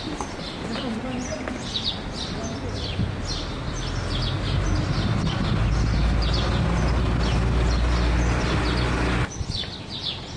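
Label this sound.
bird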